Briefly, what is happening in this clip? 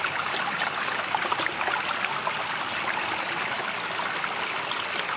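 Flowing river water babbling steadily, with a continuous high-pitched cricket trill over it.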